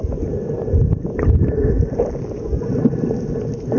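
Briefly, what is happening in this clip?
Underwater sound picked up by a camera swimming among spinner dolphins: a steady rushing water noise with a low hum, with short, faint whistle-like tones from the dolphins.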